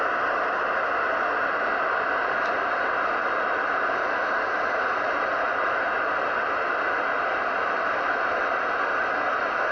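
Loud, steady hiss like static, even throughout, with no gusting or rise and fall. Nothing shows whether it is storm wind and rain on the microphone or the recorder's own noise.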